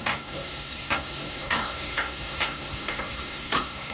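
Chicken strips and sliced onions sizzling on a flat-top griddle, with about eight sharp metal clacks of tongs and a scraper.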